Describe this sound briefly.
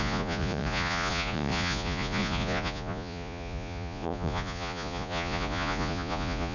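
Metal fork stirring flour, olive oil and water into a dough in a plastic bowl.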